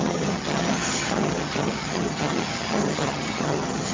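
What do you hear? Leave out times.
Big-rig diesel engine revved in repeated bursts, its pitch climbing and falling back again and again.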